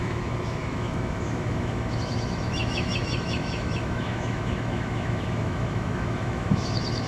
Soundscapes > Nature
AMBRurl Birds, Faint Room Tone Buzzing, Light Breeze Through Trees Nicholas Judy TDC
Birds chirping with faint room tone buzzing and light breeze through trees.